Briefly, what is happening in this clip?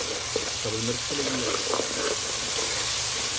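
Onion-tomato masala frying in hot oil in a karahi, sizzling steadily.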